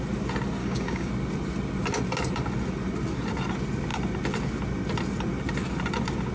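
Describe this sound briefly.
A kitchen utensil clicking and scraping against a pan as cubed pickles are stirred into cooking ground meat, over a steady low hum.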